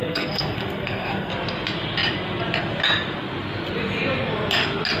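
A metal spoon clinking lightly against drinking glasses as sugar is spooned into them, a handful of scattered clinks.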